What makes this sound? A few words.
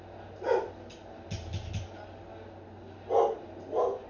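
dog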